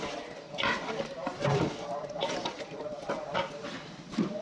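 Metal ladle stirring potato curry in a metal pot, knocking and scraping against the pot about once a second.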